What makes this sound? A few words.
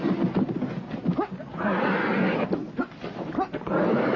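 cheetah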